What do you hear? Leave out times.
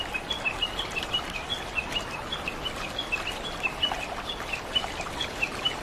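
Waterfall ambience.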